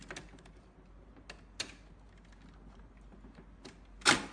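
Small clicks and scrapes of the metal buckle and driven shaft of an RBP-9000 blood pressure monitor's cuff mechanism being forced by hand, with one loud snap about four seconds in as the shaft is pushed down.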